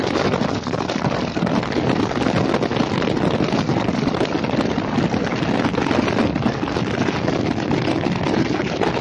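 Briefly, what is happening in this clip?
Loud, steady wind noise buffeting the microphone, as when travelling at speed in the open air.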